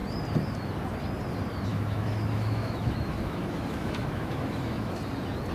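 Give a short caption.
Open-air athletics track ambience: a steady murmur of distant voices over background noise, with repeated high chirps and a few faint sharp clicks, as runners settle into their starting blocks.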